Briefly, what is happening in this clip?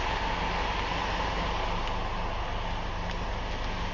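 Diesel engine of a Cat 568 shovel logger running steadily.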